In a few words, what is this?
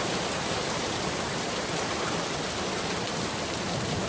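hiss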